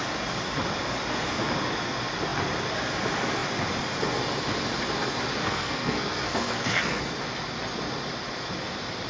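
Paper guillotine running with a steady rushing hiss, with a brief sharper hiss about seven seconds in.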